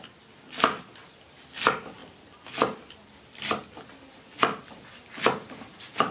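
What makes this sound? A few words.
cleaver chopping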